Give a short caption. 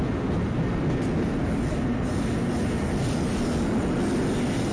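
NJ Transit commuter train of Comet coaches pulled by an ALP-46A electric locomotive rolling past as it departs. Its wheels rumble steadily on the rails, with scattered clicks.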